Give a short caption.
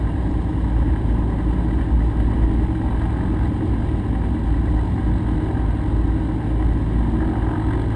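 Rotax engine of a Cessna 150 running steadily at low power with the propeller turning, heard from inside the cockpit.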